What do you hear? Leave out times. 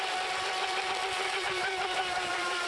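Radio-controlled racing hydroplane running flat out across the water: a steady, high-pitched motor whine that holds one pitch, over a hiss of spray.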